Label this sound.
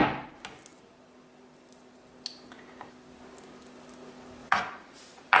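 knife chopping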